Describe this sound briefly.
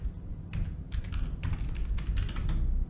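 Computer keyboard typing: short runs of keystrokes with brief pauses between them as text is entered into a form.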